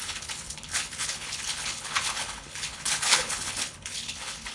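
Plastic overwrap of a microwave popcorn bag crinkling in irregular rustles as it is opened by hand.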